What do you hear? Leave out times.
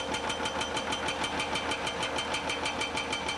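Feeleng FINE 20 TOP hydraulic breaker on an excavator hammering rock.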